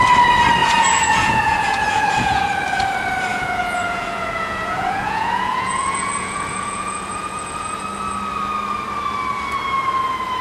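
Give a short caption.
Fire engine siren wailing.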